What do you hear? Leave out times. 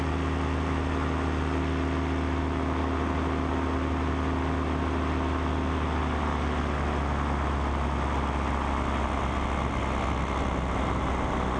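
Paramotor engine and propeller running steadily in flight.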